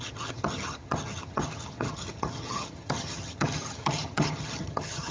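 Chalk writing on a blackboard: a string of sharp chalk taps and short scratching strokes, about two a second.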